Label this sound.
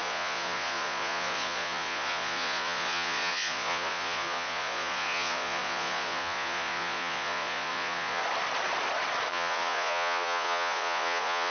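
stream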